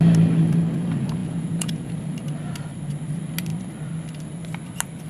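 A steady low hum, loudest at the start and fading away over the first two seconds, with a few light clicks as the torch's plastic lens ring is screwed onto the head by hand.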